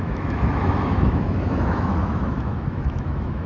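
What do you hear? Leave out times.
City street traffic.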